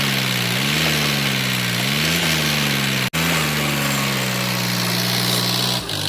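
Diesel farm tractor engine running hard, its speed rising briefly and falling back about every second and a half, then holding steady. The tractor is stuck in a pit with a loaded trolley, and the engine is working to pull it free.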